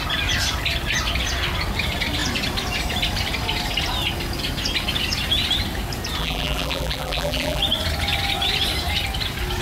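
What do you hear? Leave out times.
A flock of Java sparrows chirping constantly, many short high calls overlapping, over a low steady rumble.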